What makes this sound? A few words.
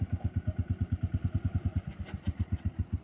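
tractor engine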